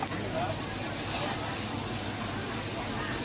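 Raw meat and fish sizzling on a paper-lined tabletop barbecue grill, over a steady low hum and faint background chatter.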